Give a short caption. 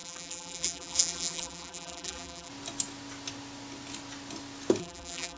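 Scattered light clicks and metallic taps of small camera parts being handled as the front lens and shutter assembly of a Rolleiflex Automat TLR is fitted to the body against its awkward spring.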